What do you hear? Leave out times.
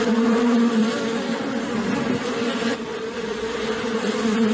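A colony of honeybees buzzing around their exposed combs.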